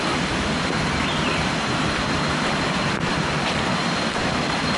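Steady rushing hiss of outdoor jungle ambience, with a few light ticks of footsteps on the leaf-covered path, the clearest about three seconds in.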